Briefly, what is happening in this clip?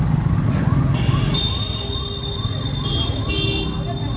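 Busy street noise with voices and repeated vehicle horns.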